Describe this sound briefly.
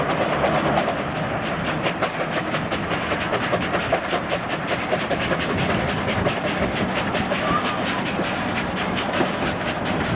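1914 Rumely 20-60 tractor working under load pulling an eight-bottom plow, its engine exhaust beating in a fast steady rhythm.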